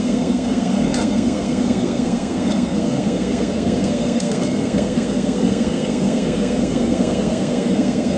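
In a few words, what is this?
machine hum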